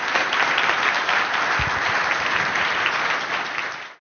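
Audience applauding steadily: many hands clapping at once.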